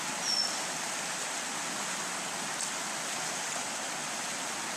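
Steady rush of flowing shallow river water.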